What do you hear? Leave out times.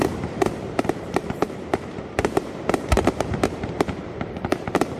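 Fireworks display.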